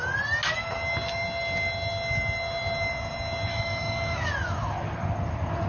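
Haulotte 3522A man lift's hydraulic pump motor whining as the boom moves. It spins up over about a second with a click, holds a steady high whine for about four seconds, then winds down.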